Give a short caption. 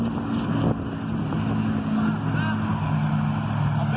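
Road traffic going by on a multi-lane road: a steady rush of passing cars, tyres and engines.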